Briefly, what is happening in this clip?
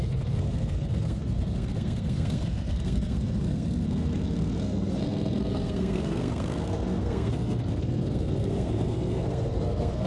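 Motorcycle engines rumble steadily at low speed.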